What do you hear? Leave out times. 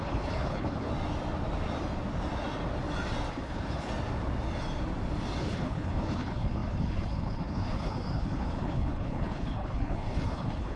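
Freight train cars rolling past at steady speed, a continuous rumble with repeated clacks of the wheels over rail joints.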